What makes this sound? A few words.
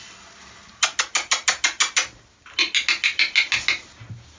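mouth clicks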